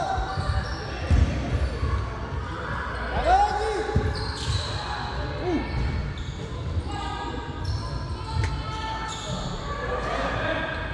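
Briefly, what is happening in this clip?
Youth basketball game on a hardwood gym floor: the ball bouncing with scattered thumps, short squeaks from sneakers, and players' and coaches' voices calling out, all echoing in a large hall.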